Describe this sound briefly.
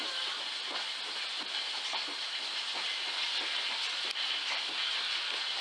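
A moving train hauled by the Flying Scotsman steam locomotive, heard from a carriage: a loud, steady hiss with irregular clicks and knocks from the wheels on the track.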